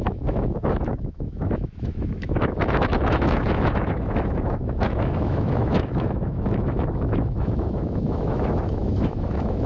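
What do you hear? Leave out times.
Wind buffeting the camera's microphone in gusts.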